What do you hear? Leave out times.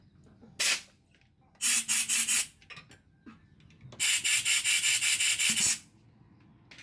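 Screwdriver turning screws out around a scooter's throttle body, in three runs of rapid rasping clicks.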